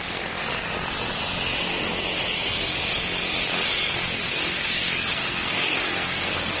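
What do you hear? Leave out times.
A de Havilland Canada DHC-6 Twin Otter's two Pratt & Whitney PT6A turboprop engines running at taxi power: a steady propeller drone with a high, even turbine whine over it.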